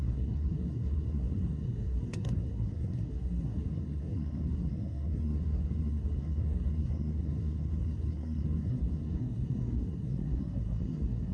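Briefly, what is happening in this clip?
Steady low rumble of a jet airliner's cabin noise heard from a window seat: engine and airflow noise.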